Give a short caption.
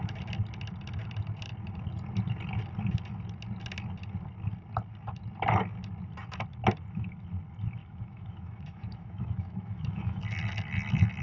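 Fat bike riding over a packed snow trail: a steady low rumble from the tyres and bike.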